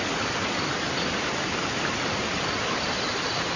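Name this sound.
stream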